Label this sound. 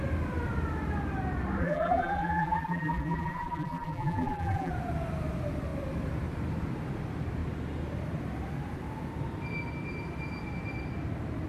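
siren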